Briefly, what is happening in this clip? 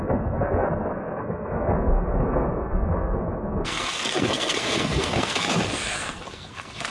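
A hooked muskie thrashing and splashing at the water's surface.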